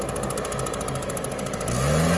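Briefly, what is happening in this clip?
Gas-powered backpack leaf blower engine running steadily and loudly.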